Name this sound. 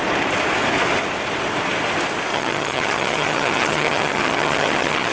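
rain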